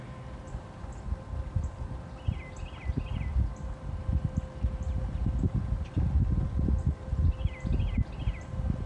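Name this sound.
wind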